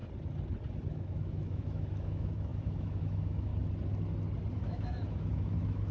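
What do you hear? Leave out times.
The engine of a moving vehicle running steadily under road and wind noise while driving.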